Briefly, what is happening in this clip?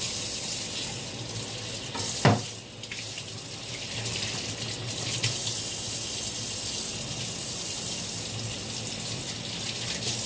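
Kitchen tap running into a sink as something is washed under it.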